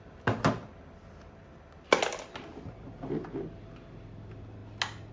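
A few sharp clicks and knocks from a plastic battery lamp and its cell holder being handled: two close together about half a second in, the loudest about two seconds in, and one more about five seconds in.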